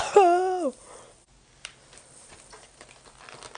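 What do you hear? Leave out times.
A young woman's mock crying.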